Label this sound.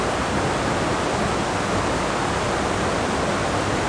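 waterfall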